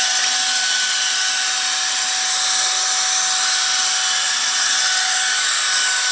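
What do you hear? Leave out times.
CNC router spindle running with a steady high whine as its bit cuts outlines through melamine board, with a constant rushing cutting noise.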